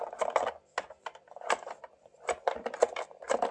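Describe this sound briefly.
Fingers scrubbing shampoo lather into a Barbie doll's hair in a small plastic salon basin: a rapid, uneven crackle of small wet clicks.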